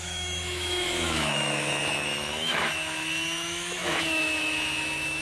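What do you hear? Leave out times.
Compass Atom 500 electric RC helicopter in aerobatic flight: its motor, gear and rotor whine rises and falls in pitch again and again as it manoeuvres.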